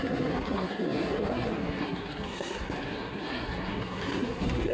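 Sea washing against shore rocks, an even rushing noise, with wind buffeting the microphone in gusts.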